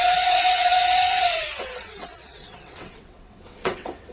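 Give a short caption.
Small handheld rotary tool with a wire-brush head running at a steady high whine as it scrubs rust off a steel hammer head.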